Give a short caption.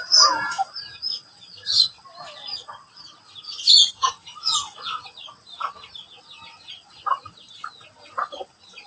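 Chickens clucking, with short bird chirps in between, and a steady high-pitched tone running underneath.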